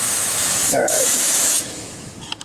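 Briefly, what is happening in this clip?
Aerosol can of engine degreaser spraying.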